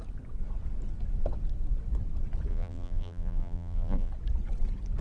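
Wind rumbling on the microphone aboard a bass boat on choppy open water, with waves lapping against the hull and a few faint short splashes or knocks.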